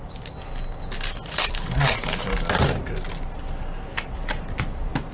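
Trading cards being handled by gloved hands: a run of soft crinkles, slides and light taps of card stock, a few louder ones about one and a half and two and a half seconds in.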